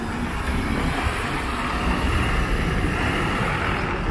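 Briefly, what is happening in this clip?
A road vehicle passing close by in street traffic.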